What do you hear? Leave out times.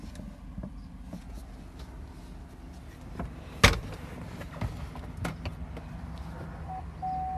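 Low steady rumble of a vehicle heard from inside the cab.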